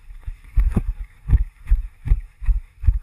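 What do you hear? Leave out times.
A runner's footfalls on asphalt jolting a body-worn action camera.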